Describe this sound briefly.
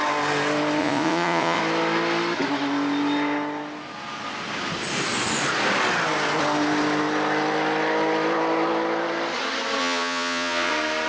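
Race car engines at full throttle, the pitch climbing through each gear with quick upshifts that drop it back, car after car. The cars include a Porsche 991.1 Cup with its flat-six and an Osella Honda sports prototype.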